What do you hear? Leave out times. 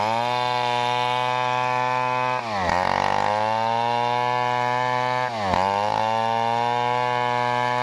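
Stihl chainsaw at full throttle, ripping lengthwise through a large coconut palm trunk.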